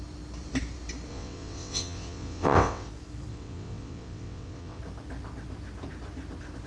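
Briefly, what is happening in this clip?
A few faint clicks as a razor blade and the lanyard's metal hardware are handled.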